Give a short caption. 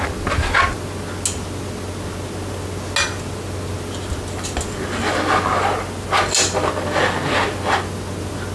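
Plastic scraper rubbing and scraping steamed sweet potato on a fine-mesh sieve, in short strokes, with a few sharp taps.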